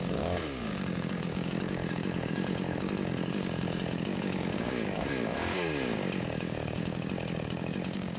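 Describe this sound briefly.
Total 49cc two-stroke gasoline chainsaw engine idling steadily.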